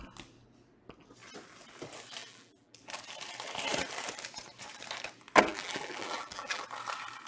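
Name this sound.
card wrapper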